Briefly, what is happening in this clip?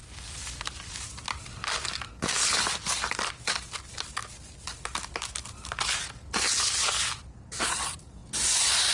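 Hands raking and squeezing a damp, crumbly sand mixture in a plastic tub: gritty crunching and rustling in irregular strokes, with small clicks of grains.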